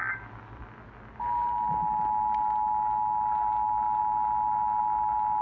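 An AM radio broadcasting an Emergency Alert System activation. The end of a short burst of SAME data tones is heard, then about a second of radio hiss. At about a second in, the steady two-tone EAS attention signal comes on and holds.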